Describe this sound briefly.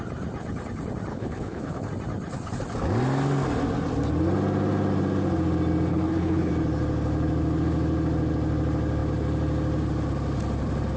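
Small two-bladed helicopter's engine starting on the ground.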